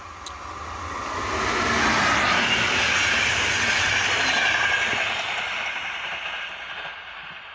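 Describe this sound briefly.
HŽ series 1142 electric locomotive hauling passenger coaches.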